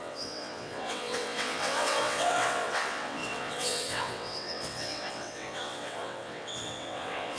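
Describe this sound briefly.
Players' voices and calls echoing in a large gymnasium, with a volleyball being bounced and struck and short high squeaks from sneakers on the hardwood floor.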